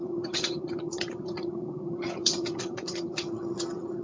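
Small bag and the paper inside it crinkling and rustling in the hands as stitch markers caught on the paper are worked free, heard as scattered soft crackles and clicks. A steady low hum runs underneath.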